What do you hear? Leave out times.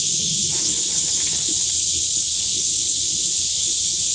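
Steady, high-pitched insect chorus droning without a break.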